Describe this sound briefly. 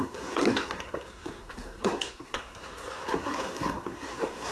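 Laces being pulled out through the eyelets of a Chaya Melrose Elite roller skate boot: a dry rasping rustle in repeated stretches as the lace is drawn through, with a few light clicks along the way.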